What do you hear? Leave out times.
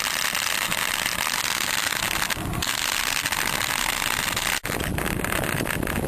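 Wind buffeting and crackling on a low-grade camera microphone while riding a fixed-gear bike.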